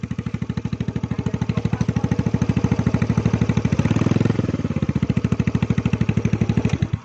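Exhaust note of a Yamaha Mio GT scooter's single-cylinder four-stroke engine through a short aftermarket Pro Liner muffler fitted with a dB killer silencer insert. It runs steadily, rises with a throttle blip about three and a half seconds in, settles back, and cuts off shortly before the end.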